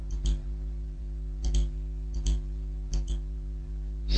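Computer mouse clicking: four quick double clicks spread over a few seconds while the page is scrolled, over a faint steady hum. A louder short hiss comes near the end.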